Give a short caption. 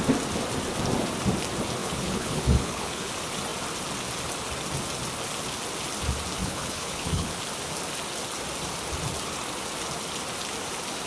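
Heavy rain falling steadily.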